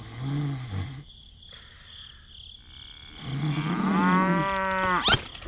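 Cow mooing: a short low moo near the start, then a longer, fuller moo about three and a half seconds in. A brief, fast rising sweep follows near the end.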